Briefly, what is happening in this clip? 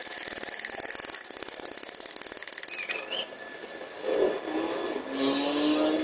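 Stick (arc) welding on a steel pipe joint: the arc crackles and sputters in a fast, even pulsing.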